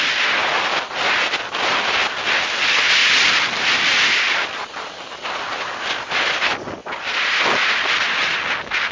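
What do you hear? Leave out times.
Skis running fast down a groomed piste: skis hissing and scraping over packed snow, with wind rushing over the microphone.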